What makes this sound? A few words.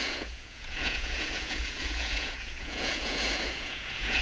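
snow sliding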